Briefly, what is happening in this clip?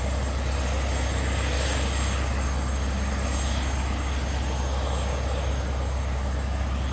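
Airbus AS350B3 helicopter running on the ground with its rotor turning, its turboshaft giving a steady whine with thin high tones, over a steady low rotor hum.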